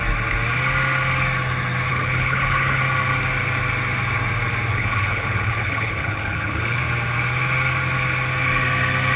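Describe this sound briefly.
Ski-Doo Grand Touring snowmobile's two-stroke engine running under way, its pitch rising and falling with the throttle.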